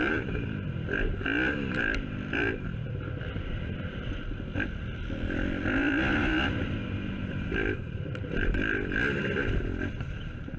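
Pit bike's single-cylinder four-stroke engine revving in repeated throttle bursts, the note rising and falling between louder pulls and quieter coasting stretches.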